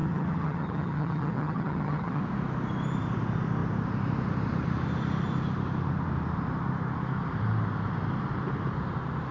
The Drive High Street Great North Road
A cold mist in still air
Pulse of traffic
clang of gate
walkers runners dogs
North East England, England, United Kingdom